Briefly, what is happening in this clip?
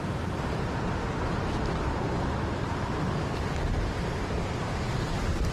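Wind buffeting the microphone: a steady low rush of noise.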